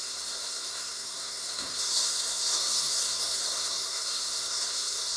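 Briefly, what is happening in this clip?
Steady hiss of cooking on the stovetop, strongest in the treble and swelling and easing slowly, with a few faint clicks.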